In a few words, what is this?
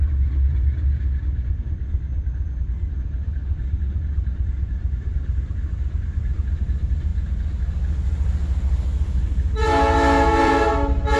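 train horn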